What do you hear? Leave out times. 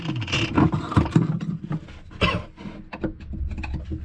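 An angle grinder spins down.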